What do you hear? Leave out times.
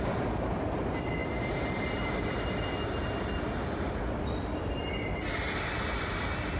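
SEPTA Broad Street Line subway train (Kawasaki B-IV cars) running on steel rails, rumbling steadily, with the wheels squealing in thin high tones several times. The noise builds as a train pulls in.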